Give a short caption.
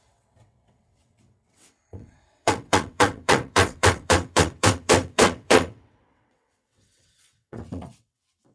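Hammer peening over a rivet in the dory's planking.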